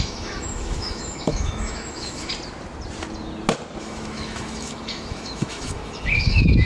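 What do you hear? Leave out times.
An axe chopping and splitting wood: single sharp chops into the wood at uneven spacing.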